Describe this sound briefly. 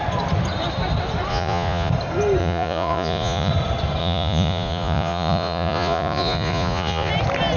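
Indoor volleyball in a large sports hall: the ball being struck and bouncing, with voices of players and spectators throughout.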